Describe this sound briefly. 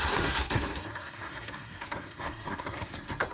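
Sharp wooden knocks and crunching from the old timber roof framing as a roofer climbs over it and handles the rotten wood.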